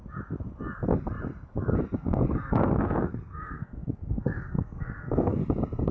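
A bird giving a string of short calls, about one every half second to a second, over loud low rumbling noise with scattered knocks.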